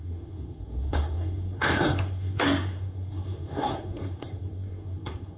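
Kitchen utensils and dishes clinking and knocking, with a handful of sharp strikes, the two loudest about two and nearly three seconds in, over a low steady hum.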